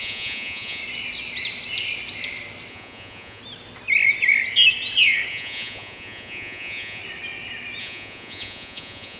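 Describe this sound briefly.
Woodland songbirds singing.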